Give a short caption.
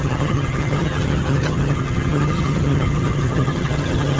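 Fishing boat's engine idling with a steady low rumble, under a constant haze of wind and water noise.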